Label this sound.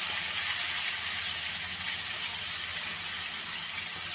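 frying food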